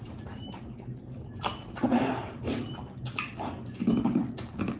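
Close-up chewing and mouth sounds of people eating spicy instant noodles, with scattered soft clicks.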